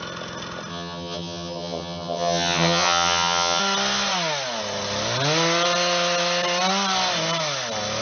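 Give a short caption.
Petrol chainsaw idling.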